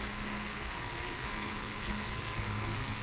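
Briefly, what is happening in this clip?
Steady insect chorus: a continuous high chirring of crickets.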